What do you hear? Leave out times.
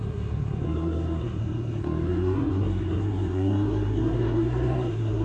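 Honda CRF150F trail bike's single-cylinder four-stroke engine running under way on a dirt track, its pitch climbing as it accelerates and dropping back at each gear change, several times over.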